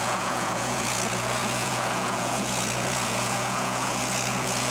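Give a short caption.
Honda Rancher ATV's single-cylinder engine held at steady revs while the quad spins in a tight circle on snow and ice, under the load of three riders.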